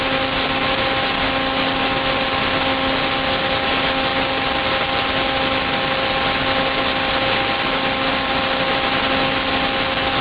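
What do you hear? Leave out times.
Steady electrical hum over even hiss, a low tone with several higher tones above it, unchanging throughout: the noise of an analog FPV video link's audio channel rather than the quadcopter's motors.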